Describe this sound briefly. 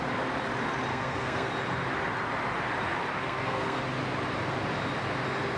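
Steady heavy diesel engine noise from demolition excavators at work, mixed with trucks passing close by.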